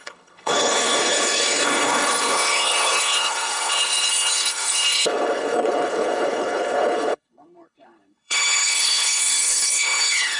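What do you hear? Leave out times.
Table saw with a dado blade stack running and cutting grooves in plywood, a steady whine over a rough cutting noise.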